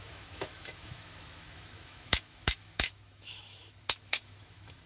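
Sharp metallic clacks of a fan motor's metal end housing and rotor being fitted together by hand to check the fit: three in quick succession a little over two seconds in, then two more about a second later.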